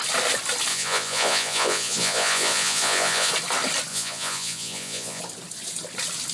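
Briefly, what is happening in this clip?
A German Shorthaired Pointer's front paws slapping and splashing water in a shallow plastic tub as it paws at a floating tennis ball. The splashing is irregular, with a couple of quieter stretches.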